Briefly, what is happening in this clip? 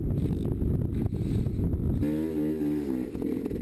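KTM dirt bike engine running under heavy wind buffeting on the microphone.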